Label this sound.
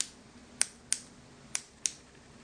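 ballpoint pen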